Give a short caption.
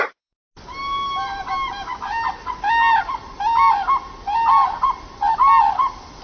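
Common crane calling.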